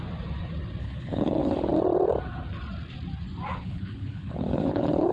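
A dozing domestic cat snoring, two slow noisy breaths about three seconds apart, each building up and then stopping abruptly.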